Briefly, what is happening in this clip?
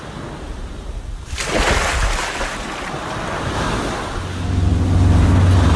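Sea waves washing.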